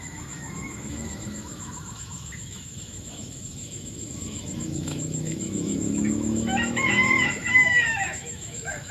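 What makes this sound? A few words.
rooster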